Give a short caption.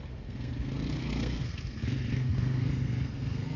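A motor vehicle engine passing close by on a city street.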